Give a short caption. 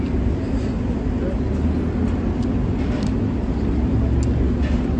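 Steady outdoor background.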